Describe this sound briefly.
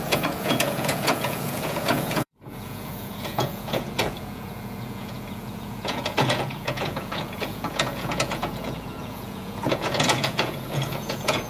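Hitachi hydraulic excavator's diesel engine running steadily under digging load, with repeated clanks and knocks from the steel bucket and arm as it scoops and dumps earth.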